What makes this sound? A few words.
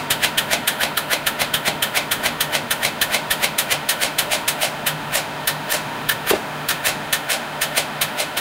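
scissors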